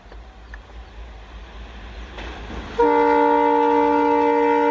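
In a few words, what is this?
train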